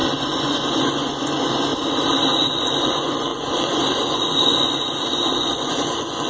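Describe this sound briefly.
Approaching diesel-hauled freight train led by a BNSF locomotive.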